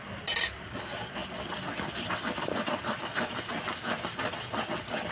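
A spoon or spatula knocks once against a kadai, then stirs and scrapes steadily through milk simmering down into kheer, making a quick, irregular rattle.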